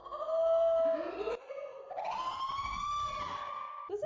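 A woman's long, high-pitched shriek, held steady, cut off about one and a half seconds in, then a second shriek that rises in pitch and is held to the end.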